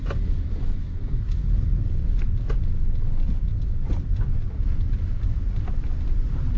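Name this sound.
car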